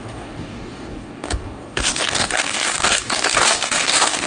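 Foil trading-card pack wrapper being torn open and crinkled by hand, starting about two seconds in with a dense run of crackles.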